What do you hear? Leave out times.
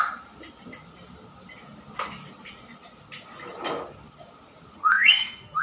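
Caged myna calling loudly.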